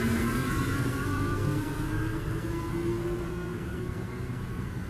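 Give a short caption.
Road vehicle sounds.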